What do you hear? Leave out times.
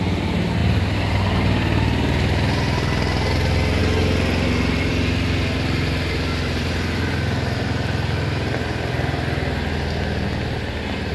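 Motor vehicles driving through floodwater on a flooded street.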